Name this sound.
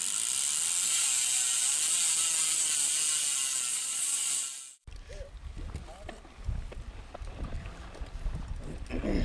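mountain bike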